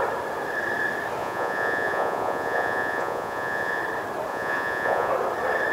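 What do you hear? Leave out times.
Night insects calling in the dark.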